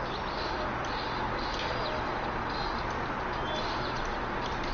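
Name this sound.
computer mouse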